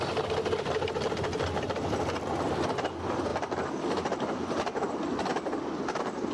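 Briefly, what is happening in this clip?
A 15-inch gauge steam train runs close past, its wheels clicking over the rail joints.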